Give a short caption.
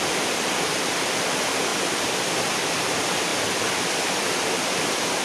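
Steady rushing of flowing stream water, an even hiss with no breaks.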